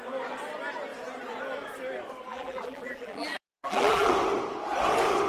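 Fight crowd in a hall, many voices talking and shouting over one another; it cuts out briefly about three seconds in, then comes back louder with massed shouting and cheering.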